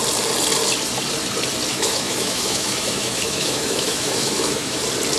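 Kitchen faucet running steadily into the sink while dishes are rinsed.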